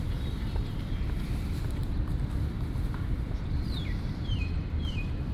Drunken Moon Lake, National Taiwan University - Sitting on the lake
At the university, Sitting on the lake, Footsteps, Bird sounds
Taipei City, Taiwan, 4 March 2016, ~16:00